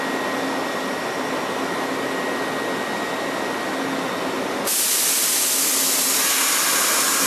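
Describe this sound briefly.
R62A subway train running slowly along the platform.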